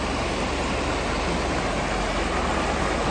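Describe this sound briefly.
Steady rush of a small mountain creek running, with a low rumble underneath throughout.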